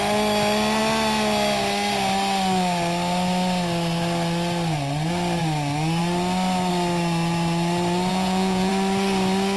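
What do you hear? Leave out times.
Chainsaw running at high revs while carving into an upright log.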